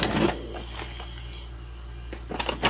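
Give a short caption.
A fork tossing dressed shredded broccoli slaw in a bowl: crisp rustling with small clicks of the fork.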